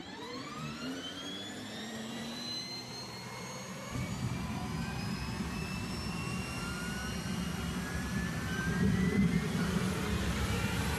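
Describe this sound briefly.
ST6L-73 auxiliary power unit, a twin-shaft gas turbine derived from the Pratt & Whitney PT6, starting up.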